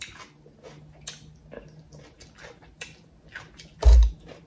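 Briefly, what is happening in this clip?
Close-up crunchy chewing of raw red bell pepper: many short, crisp crunches at an irregular pace.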